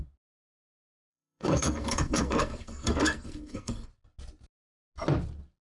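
Metal clicks and scrapes as a rusted Civil War bayonet is handled and clamped in a bench vise's soft jaws, in a quick cluster lasting about two seconds, followed by a single short clank about five seconds in.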